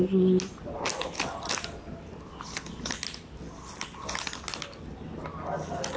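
Foil snack packet crinkling as a small child's hand presses and picks at it: a scatter of sharp crackles. A brief hummed voice sound right at the start.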